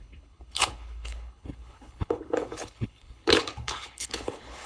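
Soft desk-top handling of washi tape and paper: the tape laid across a planner page against a clear ruler and pressed down, giving scattered small clicks and rustles, with a sharper click about half a second in.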